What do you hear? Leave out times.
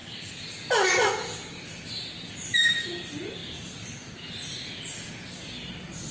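Rose-ringed parakeet calling.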